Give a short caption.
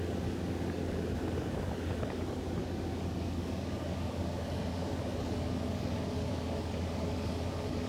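Steady drone of a Cessna 152's four-cylinder piston engine and propeller in cruise, heard from inside the cabin.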